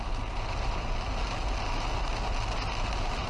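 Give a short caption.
Car driving on a wet road in heavy rain, heard from inside the cabin: a steady low road and engine rumble under an even hiss of rain and tyre spray.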